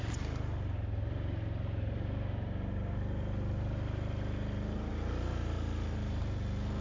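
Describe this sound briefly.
ATV engine running at low speed while riding slowly over rough ground.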